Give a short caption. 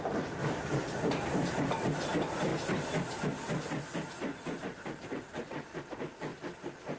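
Collett 6400-class pannier tank steam locomotive working an auto train.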